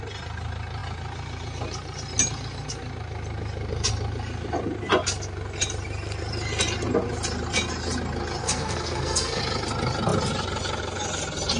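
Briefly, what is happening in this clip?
Mahindra Yuvo tractor's diesel engine running, with frequent knocks and clanks.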